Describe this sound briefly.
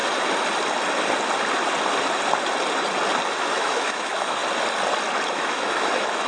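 Shallow mountain creek rushing over rocks in a steady, even wash of running water.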